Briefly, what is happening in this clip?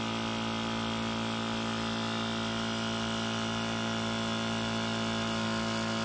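Tuxing water-cooled high-pressure PCP air compressor running steadily, pumping up a tank with an even, unchanging drone.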